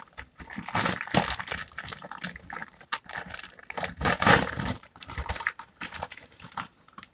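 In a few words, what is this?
plastic packaging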